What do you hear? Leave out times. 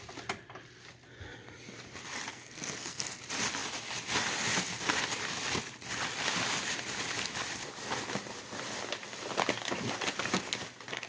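A brown paper bag crinkling and rustling continuously as it is unfolded and rummaged through.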